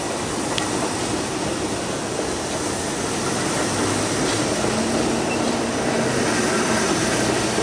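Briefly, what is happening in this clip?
R32 stainless-steel subway train passing through a station at speed without stopping.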